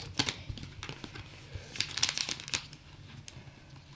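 Foil wrapper of a football trading-card pack crinkling and crackling as it is handled and pulled open, in two spells of crackle, the second about two seconds in, then quieter.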